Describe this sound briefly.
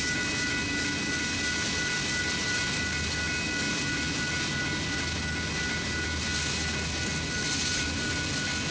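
Freight cars rolling past at a grade crossing, a steady low rumble of wheels on rail. Over it the crossing bell rings steadily with a rapid pulse.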